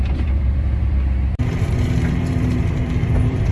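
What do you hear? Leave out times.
Farm tractor engine droning steadily, heard from inside the cab while towing a grain cart.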